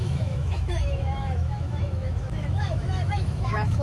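School bus engine running, a steady low rumble heard from inside the bus, with passengers chattering over it.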